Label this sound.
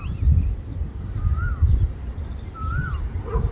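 bird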